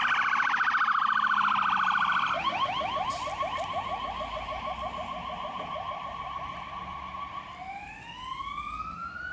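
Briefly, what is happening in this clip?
Fire engine siren on an emergency run, cycling through its patterns: a fast yelp.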